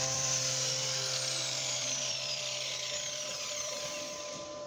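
Angle grinder's disc spinning down after being switched off from grinding: a high whine that falls slowly in pitch and fades away over about four seconds.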